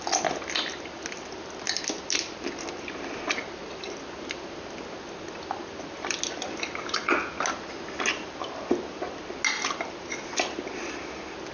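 Close-miked biting and chewing of raw honeycomb, with irregular sticky mouth clicks and smacks; the sharpest come at about seven and a half and nine and a half seconds in.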